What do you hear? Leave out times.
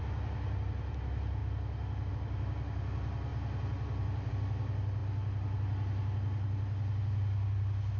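Diesel-electric freight locomotive hauling a train of covered hopper wagons past. Its engine hum is loudest for most of the time.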